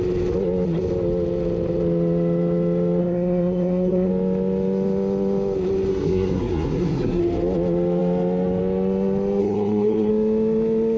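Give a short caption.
600cc race motorcycle engine heard onboard.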